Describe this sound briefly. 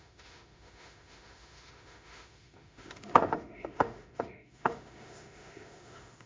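Old upholstery staples being pried and pulled out of a wooden footstool seat with hand tools.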